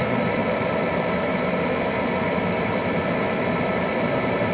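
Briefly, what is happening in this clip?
Frigidaire window air conditioner running on its coldest setting: a steady rush of fan air over a hum of several steady tones from its fans and compressor.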